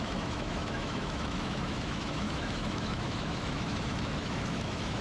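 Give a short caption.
Gleaner combine running while harvesting soybeans.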